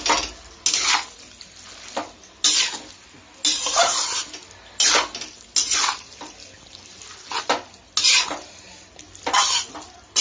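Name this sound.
spatula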